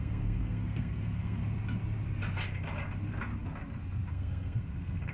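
Kobelco SK200 excavator's diesel engine running steadily under work, with a cluster of short knocks and clatters about one and a half to three seconds in.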